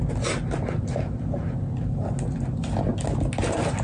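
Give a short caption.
Scattered soft clicks, taps and scrapes of a small cardboard box being handled and cut open with scissors.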